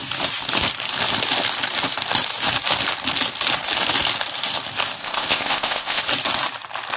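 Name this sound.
plastic packaging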